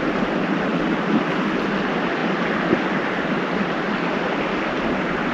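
Steady rushing hiss of outdoor background noise, even throughout, with one faint tick about two and a half seconds in; no otter calls stand out.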